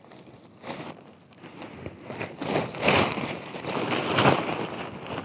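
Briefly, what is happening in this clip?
Dyneema composite fabric tent being handled and pulled up onto a trekking pole.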